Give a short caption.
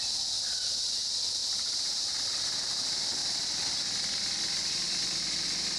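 Steady, high-pitched chorus of forest insects.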